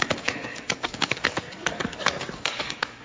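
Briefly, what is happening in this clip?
Body percussion.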